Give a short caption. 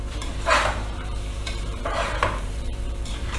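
A spoon stirring rice and soaked lentils into masala in a metal pressure cooker, scraping through the mixture in three slow strokes.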